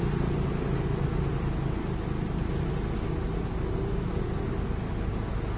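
A truck's diesel engine running at low speed, a steady low rumble heard from inside the cab.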